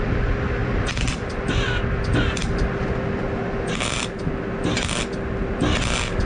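Electric arc welder laying short tack welds on steel rake tines: a series of brief crackling sizzles, each under a second and about five in all, with the arc struck and broken between them. A small fan hums steadily underneath.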